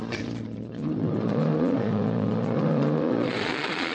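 Alfa Romeo Stelvio Quadrifoglio's 2.9 twin-turbo engine heard from inside the cabin, its pitch rising about a second in and then holding steady. About three seconds in it gives way to a loud rush of wind noise on an outside microphone.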